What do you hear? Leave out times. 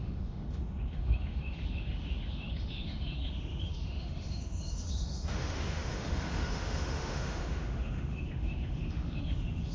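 Birds chirping in quick, repeated short calls over a steady low rumble of outdoor ambience.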